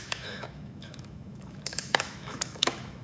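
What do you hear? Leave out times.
Mouthful of hot Cheetos being chewed.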